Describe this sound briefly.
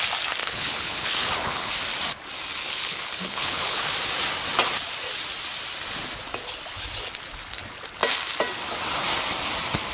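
Food frying in oil in a shallow metal pan over a campfire: vegetables and chopped tomatoes sizzling, in stretches that start and stop abruptly. A wooden spatula scrapes and taps the pan now and then.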